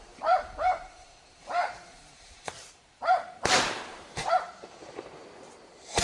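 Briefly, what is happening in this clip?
Consumer fireworks going off one after another.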